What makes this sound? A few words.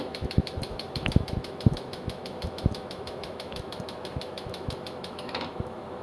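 gas stove igniter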